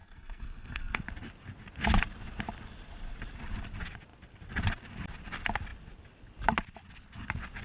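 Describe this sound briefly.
Mountain bike descending a dirt trail: tyres rolling and crunching over dirt and gravel, with frequent clattering knocks as the bike hits bumps and lands.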